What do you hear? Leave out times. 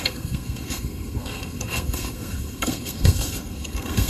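Irregular sharp clicks and taps of hard plastic as a ZL1 grille and its clips are pressed into a plastic bumper cover, over a low rumble of handling.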